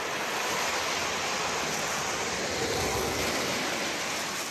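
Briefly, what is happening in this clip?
A great mass of glass marbles pouring and rolling down a water-covered slide in a dense, continuous clatter mixed with running water.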